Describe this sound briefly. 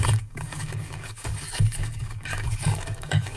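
A plastic toy and its cardboard packaging being handled as the toy is worked free of the twist ties holding it in: scattered clicks, knocks and rustling.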